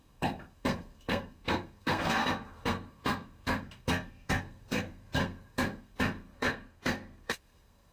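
Steady hammer blows, about two a second, nailing a small wooden support block to the wall. After a short pause, a single last blow comes near the end.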